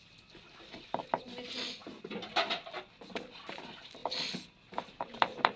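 Slotted metal spoon scraping and tapping against a plate as it spreads and flattens a crumbly semolina mixture, with a quick run of sharp clicks near the end.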